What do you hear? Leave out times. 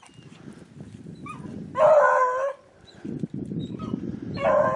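Beagle baying on a rabbit's trail in the snow.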